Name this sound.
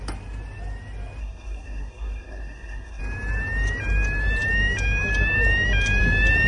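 siren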